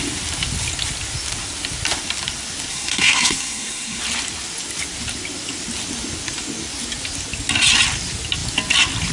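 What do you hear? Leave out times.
Food deep-frying in a wok of hot oil.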